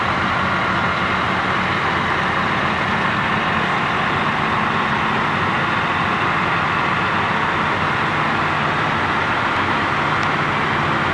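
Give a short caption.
Heavy diesel engine of a Hitachi Zaxis 350 crawler excavator running steadily.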